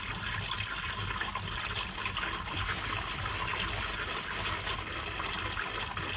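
Engine oil draining in a steady stream from the sump-plug hole of a Mitsubishi Triton's 4N15 2.4-litre turbo diesel, splashing into a drain tray. The oil is still running freely, not yet down to a drip.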